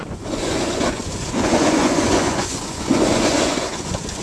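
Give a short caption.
Wind rushing over the microphone while skis scrape and hiss over groomed snow during a downhill run, swelling in waves as turns are made.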